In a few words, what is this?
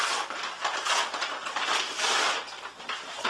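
rustling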